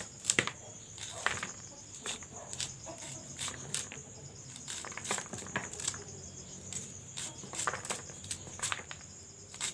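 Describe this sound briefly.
Small kitchen knife scraping and slicing kernels off a fresh corn cob in irregular strokes, the kernels pattering into a plastic basin.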